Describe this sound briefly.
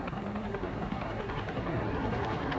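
Bell UH-1 Huey helicopter's rotor chopping in a rapid, even beat that grows steadily louder.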